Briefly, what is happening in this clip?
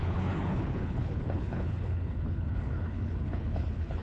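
Double-stack intermodal container well cars of a freight train rolling steadily past at close range. The wheels on the rails make a continuous low rumble, with occasional knocks and a faint steady whine above it.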